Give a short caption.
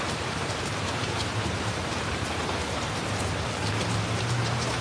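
Steady rain falling: a constant hiss with many individual drops ticking close by.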